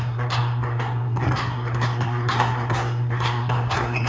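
Table-tennis rally: the celluloid/plastic ball clicking off the bats and the table in a quick, uneven rhythm of about three hits a second, over a steady low hum.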